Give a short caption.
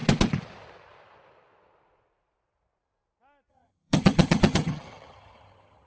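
Browning M2 .50 caliber heavy machine gun firing short bursts of about six to eight rounds each, four bursts in all.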